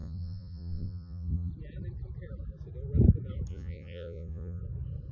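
Wind rumbling on an outdoor microphone, with faint voices and one short low thump about three seconds in.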